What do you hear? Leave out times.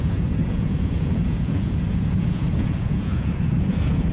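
Freight train tank cars and covered hopper cars rolling past, a steady low rumble of wheels on rail with a few faint ticks.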